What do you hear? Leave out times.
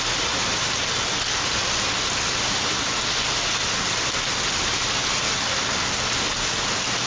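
Steady rain falling.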